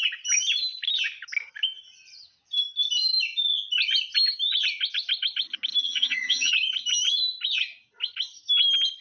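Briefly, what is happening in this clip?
Small caged songbirds singing.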